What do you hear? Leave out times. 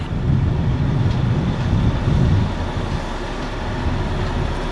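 Passing freight train.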